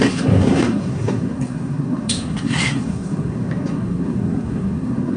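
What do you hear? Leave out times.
Crisp crackers being bitten and chewed, with a few short crunches and clicks of crackers taken off a plate.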